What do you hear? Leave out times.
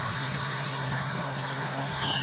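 Fire trucks' engines idling with a steady low drone.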